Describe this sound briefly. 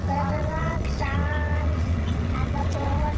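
A toddler's high voice in several drawn-out, sung notes over the steady low rumble of a moving vehicle's cabin.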